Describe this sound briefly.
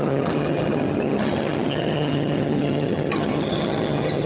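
A badminton rally.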